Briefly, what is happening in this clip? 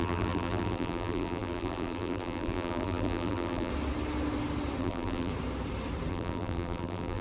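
Bus diesel engine running steadily on the move.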